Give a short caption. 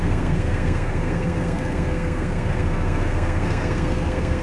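Hastings DEMU diesel-electric train heard from its cab, the power car's English Electric diesel engine running steadily.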